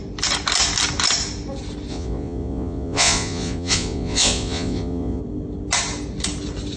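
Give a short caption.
Metal parts of a Tanfoglio Stock II pistol clicking and sliding as it is handled.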